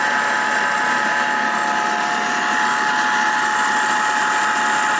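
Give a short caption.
Vertical milling machine cutting a lengthwise slot into a shaft with an end mill: steady motor and spindle running with a whine and cutting noise.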